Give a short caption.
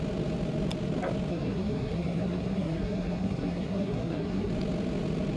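Steady low mechanical hum of a machine running in the background.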